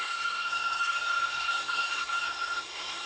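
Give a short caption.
Kress router spindle on a robot arm running with a steady high whine while milling a relief into a block. The cutting grows louder.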